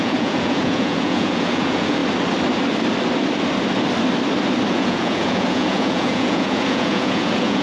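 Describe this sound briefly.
Steady, even background noise of a large warehouse store, with no distinct events.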